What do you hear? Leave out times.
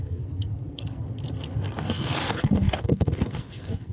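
Steady low rumble of a boat's engine running.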